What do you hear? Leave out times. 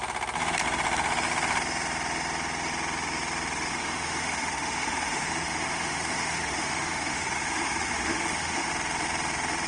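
Engine of a tracked portable drill rig running steadily under hydraulic load.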